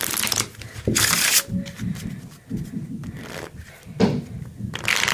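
Deck of playing cards being riffle shuffled on a felt mat. There is a brisk riffle of flicking cards at the start, another about half a second in, and a third about four and a half seconds in, with softer rustling as the halves are pushed together and squared between them.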